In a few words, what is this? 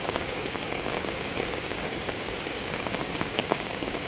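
rain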